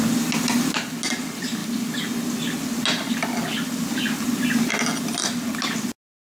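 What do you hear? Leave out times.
Spoon stirring water and citrus slices in a glass jug, clinking irregularly against the glass, over a steady low hum.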